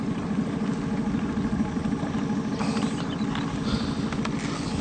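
Outboard motor of a small motorboat running steadily, a fast low even drone of firing pulses.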